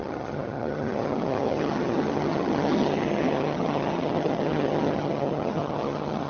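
Sea water rushing and splashing along a sailing yacht's hull as it sails through waves, swelling to a peak midway and easing off.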